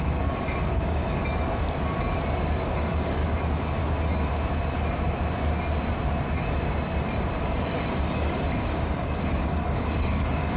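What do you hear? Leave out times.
Union Pacific freight train with diesel locomotives rolling past below.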